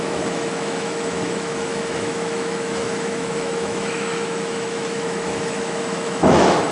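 Steady machine-like hum with a constant tone and hiss, broken by one brief loud noise about six and a half seconds in that dies away within half a second.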